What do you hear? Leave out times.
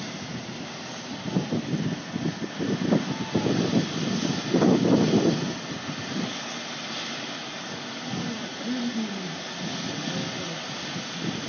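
Helicopter running on the ground before take-off: a steady turbine whine and rotor noise, with irregular louder surges.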